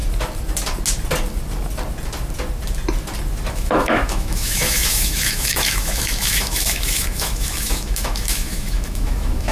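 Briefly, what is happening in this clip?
A hand rubbing seasoning into a wet raw catfish fillet: soft, wet smearing and rasping.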